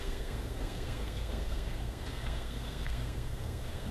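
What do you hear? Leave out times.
Low, uneven rumble of a handheld camera being carried while walking, with a faint steady hum underneath and a couple of small clicks.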